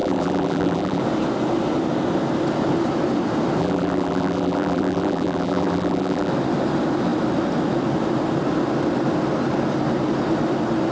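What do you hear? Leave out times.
Cabin noise of a Boeing 737-700 climbing just after takeoff, its CFM56-7B engines at climb thrust: a loud, even rumble that holds steady without change, heard from inside the cabin.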